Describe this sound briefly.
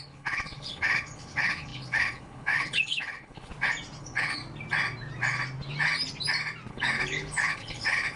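Common starling calling.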